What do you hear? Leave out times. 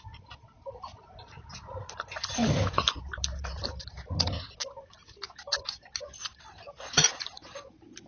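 Close-up eating sounds: a metal spoon clicking and scraping against a ceramic plate of chicken rice porridge, with wet chewing and mouth sounds between the many short, scattered clicks. A few dull low bumps come through in places.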